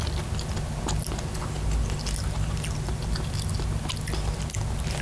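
Close-miked chewing of a mouthful of rice and side dishes, with many small wet mouth clicks, over a steady low hum.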